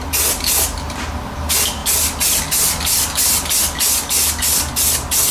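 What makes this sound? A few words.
spray can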